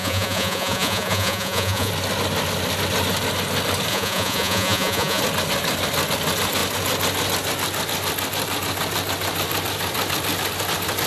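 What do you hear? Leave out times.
Kubota combine harvester running steadily while cutting and threshing flattened rice: an even low engine drone with the whir and rattle of the header and threshing works over it.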